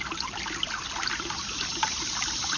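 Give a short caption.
Shallow creek trickling and gurgling over mossy rocks, a steady stream of small bubbling pops as the water runs under and between the stones.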